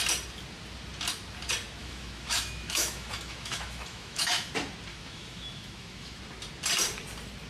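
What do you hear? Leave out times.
Irregular metallic clinks and knocks of a wrench working the bolts on a mini tiller's metal gearbox housing while a pump set is being mounted. About a dozen sharp strikes come at uneven intervals.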